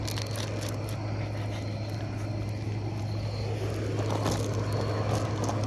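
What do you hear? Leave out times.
Scattered light crunches and clicks of gravel under a puppy's paws and a person's shoes, over a steady low hum.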